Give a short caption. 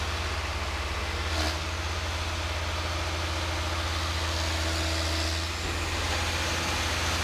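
Diesel engines of large John Deere tractors running steadily under load as they push and pack chopped corn silage on the pile.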